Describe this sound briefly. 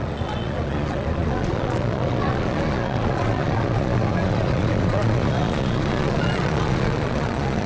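Street din from a marching crowd: many voices mixed with the low hum of a vehicle engine.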